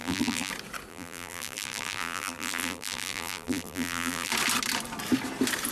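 Wooden scraper rasping in quick strokes across a rough rock, with small sea snails clicking and rattling as they fall into a plastic bucket.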